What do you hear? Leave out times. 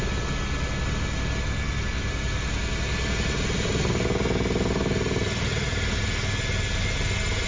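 Helicopter in low flight, heard close up from a camera on its fuselage.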